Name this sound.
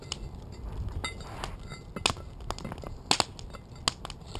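charcoal briquettes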